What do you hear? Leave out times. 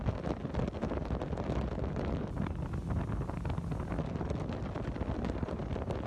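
Heavy wind buffeting a phone microphone on a fast-moving motorboat, with the boat's running noise and water rush underneath.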